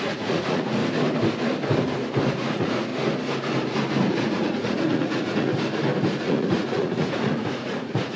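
Wooden-handled wire brush scrubbed rapidly back and forth over a bare metal car body panel, a continuous rasping scrape of many quick strokes.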